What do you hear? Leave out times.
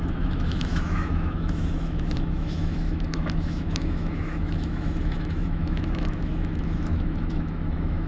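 Engine hum and low road rumble inside the cabin of a car driving along, with a few brief knocks from bumps in the road.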